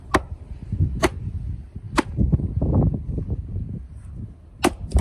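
Kharkiv Forge axe chopping dry wood on a chopping block: sharp, loud strikes, three about a second apart, then a pause and two quick ones near the end. A low rumble runs between the strikes.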